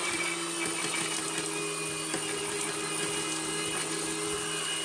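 NutriBullet blender motor running steadily, chopping sautéed garlic, with small ticks of pieces hitting the cup. The unit is tilted and shaken as it runs so the small garlic pieces get back down to the blades.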